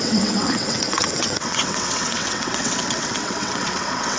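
Crickets and other night insects chirring steadily, with a couple of sharp clicks about a second in.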